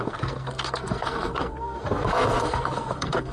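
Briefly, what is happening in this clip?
A crashed car coming to rest.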